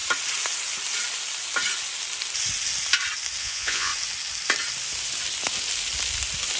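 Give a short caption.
Beef kidney, onions and sliced mushrooms sizzling in a wide round metal pan.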